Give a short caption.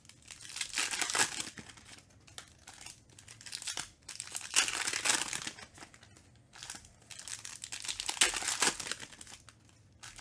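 Foil trading-card packs being torn open one after another.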